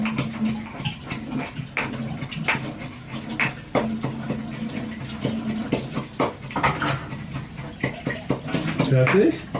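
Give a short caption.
Kitchen tap running water, with irregular light knocks and clicks throughout.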